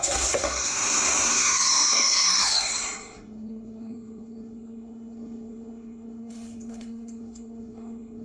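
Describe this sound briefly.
Radio-controlled scale model of a Caterpillar 5110B excavator working its boom and bucket: a steady low hum underneath.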